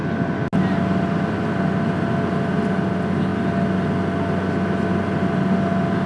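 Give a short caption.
A ferry boat's engine running with a steady drone, heard from on board over a constant rush of water and air.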